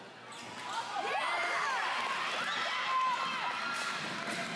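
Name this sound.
sneaker squeak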